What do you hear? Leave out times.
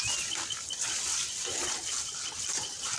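Rustling of tall grass and leafy brush as people push through dense bush on foot.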